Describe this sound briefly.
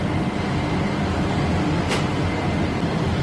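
Steady low hum of a mechanised rotary flatbread oven with a turning steel hearth.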